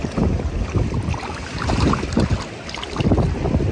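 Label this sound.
fish splashing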